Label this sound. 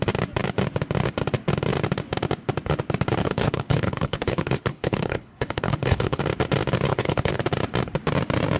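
fireworks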